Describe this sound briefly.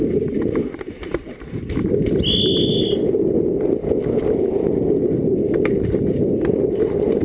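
Wind buffeting and trail rattle picked up by a GoPro on a downhill mountain bike descending a rough trail at speed.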